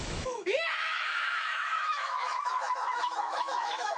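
A half-second burst of TV static hiss, then a boy's long, high-pitched scream held for over three seconds, slowly falling in pitch.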